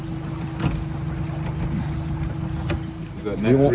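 Boat motor running steadily: a low hum with a constant higher tone above it.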